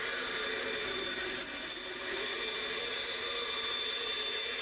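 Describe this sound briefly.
Bandsaw running, its blade cutting a 3/4-inch wooden board.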